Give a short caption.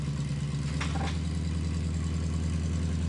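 Off-road tow truck's engine running at low revs under load as it tows a Ford Bronco on its wheel-lift, the revs stepping up and down several times.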